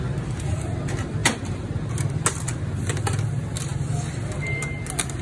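Metal barbecue skewers clinking against each other and the grill's edge as they are turned over a charcoal grill: a handful of sharp clicks, the loudest about one and a half seconds in, over a steady low rumble.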